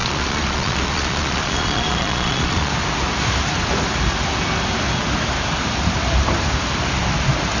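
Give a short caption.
Heavy rain falling steadily on trees, car roofs and wet pavement, with a low, uneven rumble underneath.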